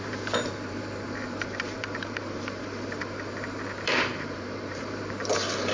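Ceramic dishes being handled in a kitchen: small clinks early on, one loud knock about three and a half seconds in, and a short clatter near the end, over a steady low hum.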